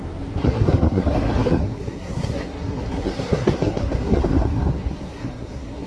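Double-stack intermodal freight train's well cars rolling past: a steady rumble and clatter of steel wheels on rail, swelling and easing every second or two.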